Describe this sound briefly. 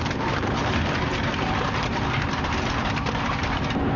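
Industrial shredder's hooked rotors crushing and tearing apart a cement mixer drum with continuous grinding and cracking, over a steady hum from the machine.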